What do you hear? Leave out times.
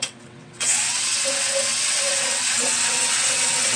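Hand-held angle grinder grinding metal, throwing sparks.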